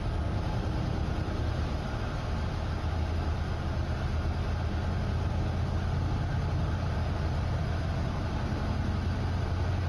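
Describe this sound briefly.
Diesel railcar's engine heard from inside the car.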